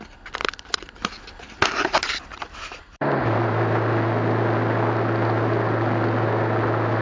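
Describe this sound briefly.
Scattered sharp clicks and knocks.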